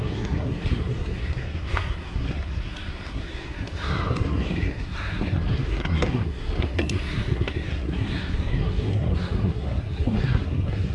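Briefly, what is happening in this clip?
Wind noise on a bicycle-mounted camera's microphone and the rumble of the bike rolling along a paved lane.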